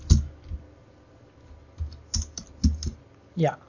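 Typing on a computer keyboard: a few keystrokes near the start, a pause of about a second, then another run of keystrokes. A brief murmured voice sound comes near the end.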